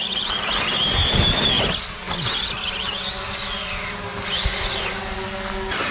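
Traxxas Slash RC truck's electric motor whining, rising and falling in pitch as the throttle is worked, over a steady lower hum. The battery is almost flat.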